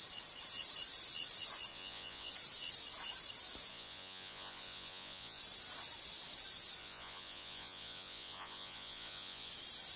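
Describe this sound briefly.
Dense chorus of night insects such as crickets, a steady high-pitched shrilling.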